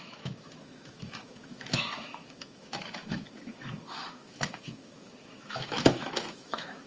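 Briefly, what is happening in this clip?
LEGO plastic pieces being handled and fitted: scattered light clicks, taps and rustles as parts of the Fairground Mixer set are moved and snapped into place.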